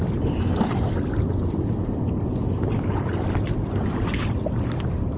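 Steady low rush of river water and wind on the microphone, with a few short sharp sounds from a fish being reeled in to the bank.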